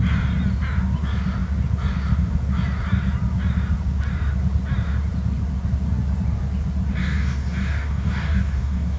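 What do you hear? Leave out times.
Bald eagle calling.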